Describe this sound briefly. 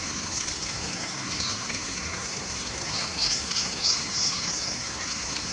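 Shallow stream water trickling steadily over stones.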